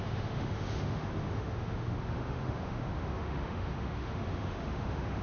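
Street traffic with a tram passing close by: a steady low rumble and hum.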